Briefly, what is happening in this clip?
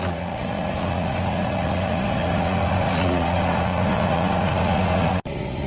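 Multipurpose crusher running steadily.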